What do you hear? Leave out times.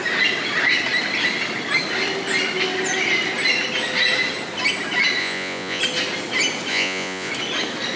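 Many birds chirping and calling over one another in a busy, continuous chorus of short, high notes, over a steady background hiss.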